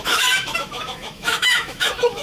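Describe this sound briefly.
Chickens and guinea fowl calling.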